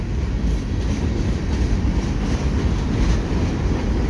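Freight cars of a CN manifest freight rolling past over a railway bridge: a steady rumble of steel wheels on rail.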